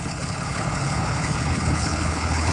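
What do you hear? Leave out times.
Diesel engine of a loaded Mitsubishi Fuso six-wheel dump truck running steadily as the truck creeps forward.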